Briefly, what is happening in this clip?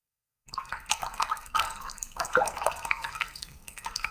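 Water in a filled bath sloshing and dripping, with many small, irregular splashes and drips.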